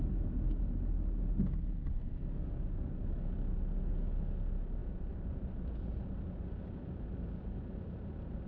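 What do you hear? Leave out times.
Car driving in city traffic: a steady low road and engine rumble that eases as the car slows.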